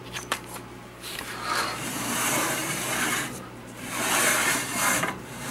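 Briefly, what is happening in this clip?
The metal slide of a homemade lathe rifling attachment pushed back and forth by hand along its sine bar guide.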